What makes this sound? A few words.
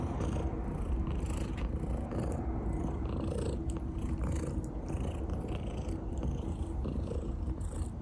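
cat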